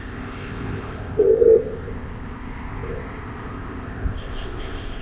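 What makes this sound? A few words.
traffic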